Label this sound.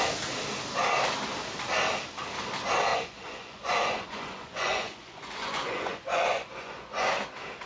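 breathing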